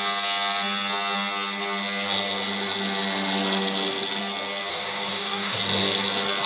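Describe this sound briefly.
Benchtop hollow-chisel mortiser running with a steady motor hum, its chisel and auger boring into pine now and then.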